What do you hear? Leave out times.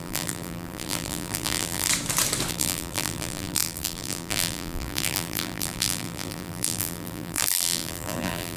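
Trading cards and their plastic holders being handled on a table: scattered light clicks and taps.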